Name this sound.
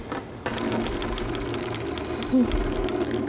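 spinner disc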